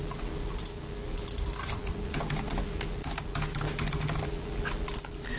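Typing on a computer keyboard: irregular runs of keystroke clicks with short pauses between them.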